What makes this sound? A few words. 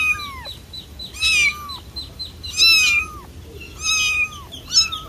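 kitten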